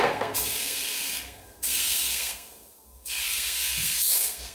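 Aerosol can of foaming oven cleaner spraying onto the inside walls of an electric oven: one long spray, a short break about three seconds in, then a second spray.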